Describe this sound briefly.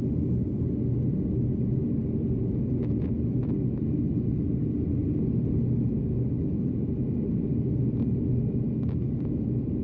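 Jet airliner cabin noise in flight after takeoff: the steady, loud low roar of the engines and airflow heard from a window seat, with a faint steady high whine.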